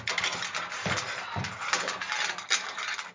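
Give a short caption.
Hoymiles HM-700 microinverter being handled and fitted against a corrugated metal wall, with a run of irregular knocks, clicks and scrapes of metal on metal.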